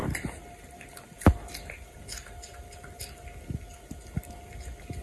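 A small dog gnawing and crunching on a raw carrot, in irregular bites, with one loud sharp click about a second in.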